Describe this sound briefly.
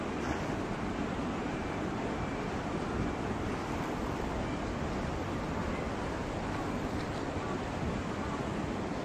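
Tsunami surge flooding into a fishing harbour: steady rushing of turbulent water, with no let-up.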